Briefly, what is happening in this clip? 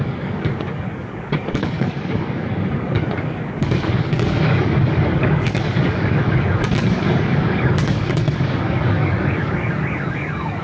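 Aerial firework shells of a fireworks salute going off.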